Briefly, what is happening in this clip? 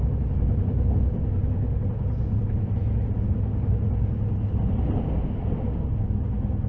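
Running noise heard inside a passenger car of the Hakutaka limited express electric train, cruising at steady speed: a constant low rumble of wheels on rail, with a few faint clicks.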